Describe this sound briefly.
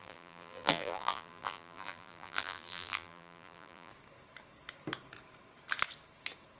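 Small clear plastic bag crinkling and rustling as hands handle it and work a carded pearl earring out of it. Scattered light clicks and rustles come first.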